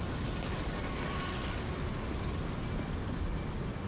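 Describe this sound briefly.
Steady low rumble of outdoor city street noise.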